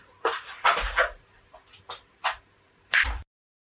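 A drywall sheet being hung on wooden wall studs: a quick run of short scrapes and knocks, a few light ticks, then a sharp click and a thump a little after three seconds in, after which the sound cuts out.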